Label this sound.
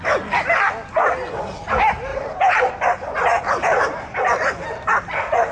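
dog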